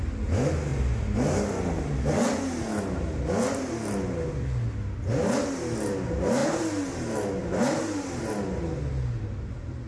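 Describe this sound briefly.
Classic car's engine revved repeatedly through its existing twin-tip exhaust.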